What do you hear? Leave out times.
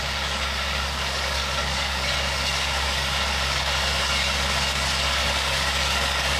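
Massey Ferguson tractor's diesel engine running steadily under load as it tows a harrow across a field, getting steadily louder as it approaches and comes close by.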